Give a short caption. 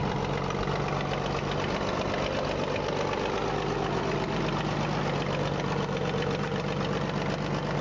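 1939 Oliver 70 Row Crop tractor's six-cylinder engine running steadily at low speed while the tractor is driven slowly around the yard.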